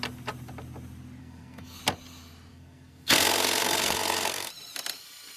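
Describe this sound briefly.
Cordless impact driver backing out seat-mounting bolts from the floor.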